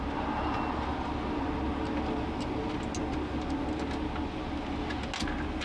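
Steady low mechanical rumble of industrial background noise, with a few sharp clicks near the end.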